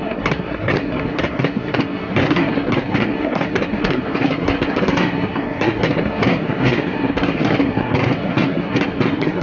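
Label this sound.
fireworks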